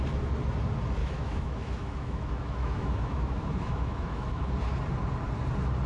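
Inside the cab of a moving pickup truck: a steady low rumble of engine and road noise.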